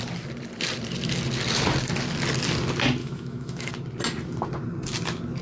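A bag of packaging being handled and opened: crinkling and rustling with a few sharper crackles, the loudest about three seconds in.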